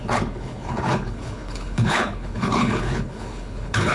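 Kitchen knife cutting open a tin can's lid by hand: the blade is worked around the rim through the metal in about six short, uneven strokes.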